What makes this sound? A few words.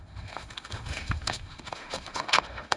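clicks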